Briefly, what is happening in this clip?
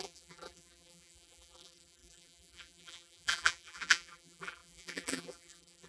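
A cat chewing dry kibble: irregular crisp crunches coming in bursts.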